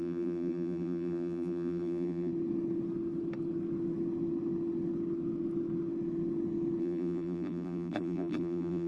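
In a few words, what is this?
air fryer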